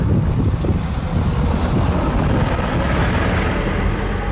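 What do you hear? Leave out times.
A motor vehicle running close by.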